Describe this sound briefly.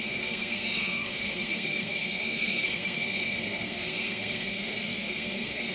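A young kitten mewing several times in short, high-pitched cries as it is washed under a running tap, with the faucet's stream running into a stainless steel sink.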